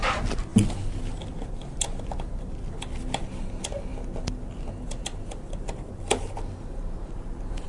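Scattered small plastic clicks and taps as push-pin fasteners are pressed into a Yamaha FZ-09's side intake panel, with sharper snaps about half a second, a second and a half, and six seconds in.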